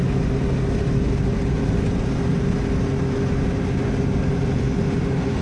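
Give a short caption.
Steady engine drone and road noise heard from inside a moving road vehicle, with a constant low hum.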